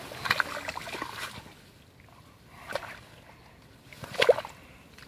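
Shallow muddy water sloshing and long grass rustling in a few short bouts as a person's hands reach in to handle a snared crocodile. The loudest splash comes about four and a half seconds in.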